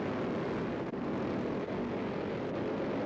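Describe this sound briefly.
Classic racing motorcycle engines running hard at racing speed, a loud steady drone with no break.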